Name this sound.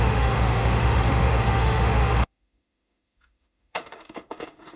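truck engine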